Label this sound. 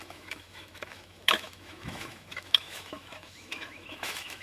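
knife on wood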